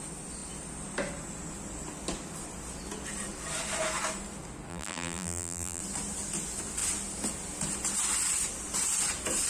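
Utensils on a nonstick tawa while a paratha cooks: a few light taps, a sharp knock about four and a half seconds in as the paratha is turned over, then a run of short scraping strokes as a flat spatula presses the paratha against the pan.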